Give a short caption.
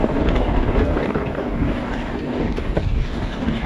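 Orbea Wild FS electric mountain bike ridden fast over leaf-covered singletrack: tyres rolling through dry fallen leaves, with wind on the microphone and scattered knocks and rattles from the bike over bumps.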